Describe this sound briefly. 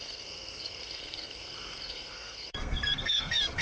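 Small songbirds calling.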